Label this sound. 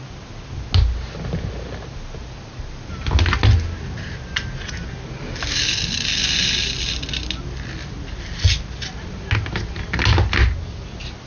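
diamond painting pen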